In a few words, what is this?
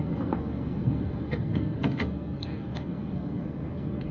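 flaring tool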